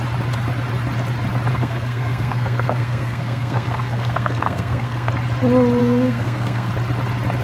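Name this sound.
simmering soup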